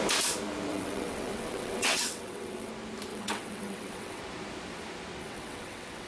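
Pneumatic nail gun firing twice, about a second and a half apart, driving nails through wooden border strips into the board, then a lighter knock, all over a steady hum.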